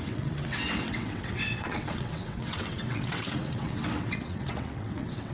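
Doves flapping their wings inside a wire cage in several short flurries.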